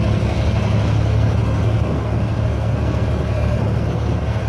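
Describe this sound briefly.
Abra water taxi's diesel engine idling steadily with a low, even hum.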